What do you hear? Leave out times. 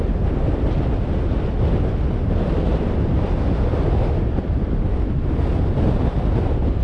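Wind buffeting the microphone: a steady, loud low rumble that flutters unevenly.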